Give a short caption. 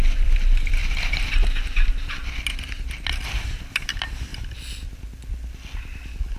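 Chairlift ride: a steady low rumble with scattered clicks and rattles.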